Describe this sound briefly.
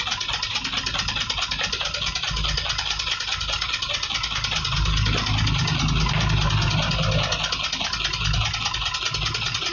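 Homemade miniature steam engine running steadily, its small cylinder puffing rapidly and evenly as it spins a heavy flywheel, with a light mechanical clatter. The sound gradually gets quieter.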